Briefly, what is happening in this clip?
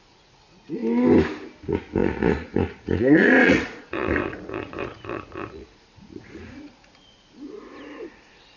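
Hippos calling.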